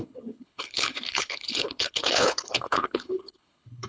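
A sharp tap, then a foil trading-card pack wrapper being torn open with crinkling from about half a second in, lasting about two and a half seconds.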